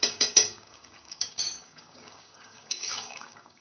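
Steel spoon knocking three times in quick succession against a metal kadai, a ringing clink a little later, then the spoon scraping and stirring through a thick curry.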